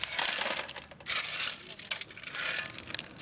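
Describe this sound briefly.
Irregular bursts of crunching, crackling noise, coming in quick clusters.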